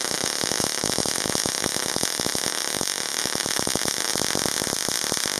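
MIG/MAG welding arc on 2 mm steel with 0.8 mm wire, giving off a steady, dense crackle of short-circuit transfer. This is the second test bead, run with the voltage and wire speed raised to widen a bead that had been too narrow and too thick.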